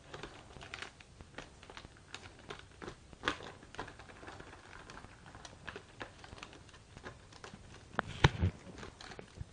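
Clear plastic shrink-wrap around a pack of plastic soda bottles crinkling and crackling in short scattered bursts as kittens play on it, with a louder thump near the end.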